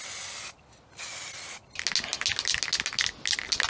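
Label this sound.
spray can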